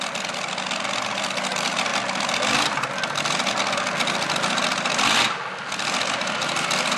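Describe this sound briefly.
Pulling truck's open-header engine idling unevenly after its pull.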